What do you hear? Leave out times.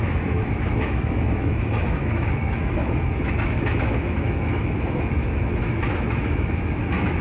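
Nankai 8300 series electric train running, heard from the front car.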